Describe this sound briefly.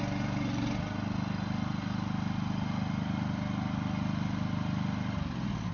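AX12 micro mini digger's small engine running steadily as the tracked machine drives and works its loading bucket.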